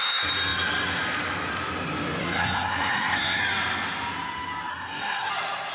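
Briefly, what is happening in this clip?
Indoor volleyball play in a large echoing hall: the ball being struck again and again, shoes squeaking on the court floor, and players and spectators shouting.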